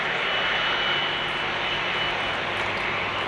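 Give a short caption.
Airbus A330-300 airliner's jet engines running steadily at idle while it is under tow: a dense, even roar with a thin high whine held over it.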